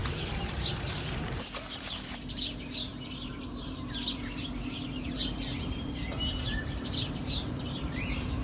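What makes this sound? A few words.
bird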